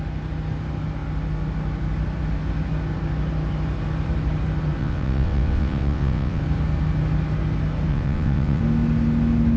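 Steady low mechanical hum and rumble. A second, slightly higher hum joins for about two seconds near the end.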